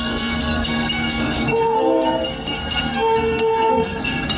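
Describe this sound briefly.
WCH mechanical railroad crossing bells ringing steadily.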